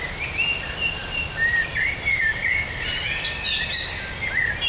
Beselich Niedertiefenbach, Ton - spring evening ambience
pond in forest, place revisited on a warm spring evening
(Sony PCM D50, DPA4060)